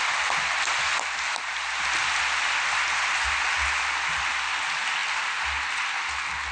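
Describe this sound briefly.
Audience applauding.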